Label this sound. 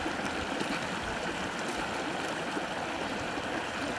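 river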